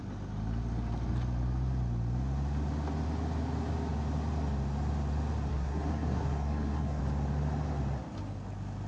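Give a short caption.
A JCB 3DX backhoe loader's diesel engine revs up and down under load as the front bucket pushes dirt and rock, with a few sharp clanks of stones and steel.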